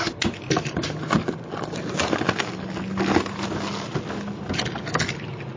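Cardboard hobby box being opened by hand: flaps pulled and torn, with crackling, scraping and crinkling of packaging, busiest in the first five seconds and then dying down.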